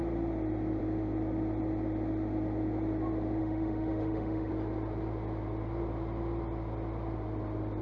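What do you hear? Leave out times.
Sunward SWE18UB mini excavator's diesel engine and hydraulics running while it digs: a steady hum whose pitch steps up and down slightly as the hydraulics take load, with a few faint knocks.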